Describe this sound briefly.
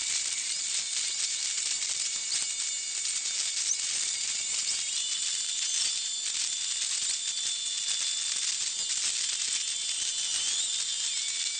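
Dock and machinery sound sped up many times over by time-lapse, turned into a steady high hiss full of rapid crackling clicks, with faint thin whistling tones that come and go.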